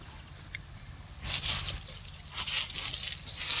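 Irregular rustling and scuffing close to the microphone over a low rumble, starting about one and a half seconds in: a padded jacket brushing against the filming phone.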